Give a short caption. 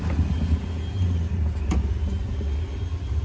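A snowed-in SUV's engine idling with a steady low rumble.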